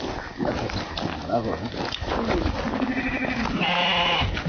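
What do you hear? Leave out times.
Sheep bleating.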